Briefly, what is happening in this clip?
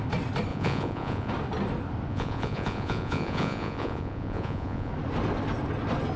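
A hydraulic rock breaker on an excavator hammers stone in rapid, uneven blows over the steady running of heavy diesel excavator engines, with rock clattering.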